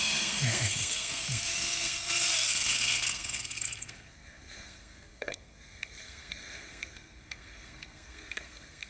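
Angle grinder cutting metal, a loud steady grinding hiss that stops about four seconds in. After that only a low background is left, with a few sharp clicks.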